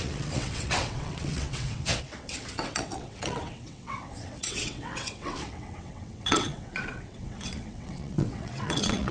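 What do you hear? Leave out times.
Scattered light metallic clinks and knocks of steel hand tools against a small three-jaw chuck being fitted and tightened on a lathe's cross-slide.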